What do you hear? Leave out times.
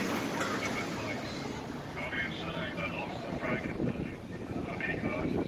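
Busy street ambience.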